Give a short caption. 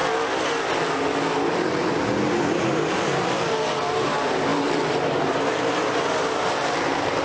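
A field of UMP dirt modified race cars racing around a dirt oval, several V8 engines running hard together at high revs, their notes wavering up and down as they pass through the turns and down the straights.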